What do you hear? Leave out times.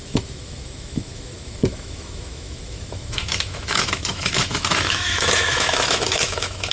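Clicking and tapping at a computer desk: a few single clicks.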